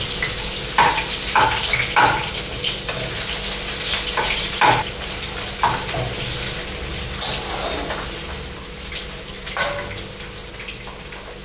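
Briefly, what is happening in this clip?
Sliced onions frying in hot vegetable oil in a kadai.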